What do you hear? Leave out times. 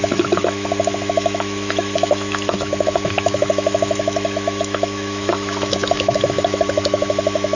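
Hydrogen-oxygen (HHO) gas from an electrolysis dry cell bubbling out of a plastic tube held under water in a bucket.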